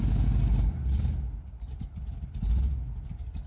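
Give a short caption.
Engine of a 1975 Chevrolet C10 pickup running as the truck, stripped to cab and chassis, is driven slowly.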